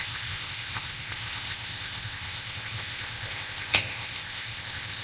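Squid pieces frying in olive oil in a pan, a steady sizzling hiss, with one sharp click about three and a half seconds in.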